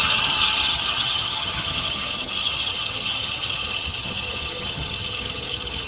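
Rushing hiss of wind and tyres on pavement while riding small electric dirt bikes, fading steadily as they slow down, with a faint motor whine gliding downward in pitch.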